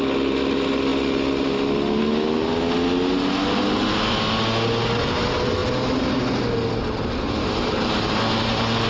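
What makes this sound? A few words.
kart engine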